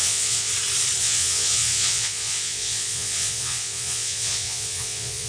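Moroccan flat green beans and garlic sizzling in sesame oil in a frying pan over low heat as they are stirred with chopsticks, with a light click of the chopsticks against the pan about two seconds in.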